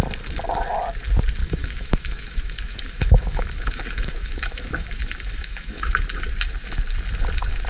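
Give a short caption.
Underwater sound picked up by an action camera in its housing.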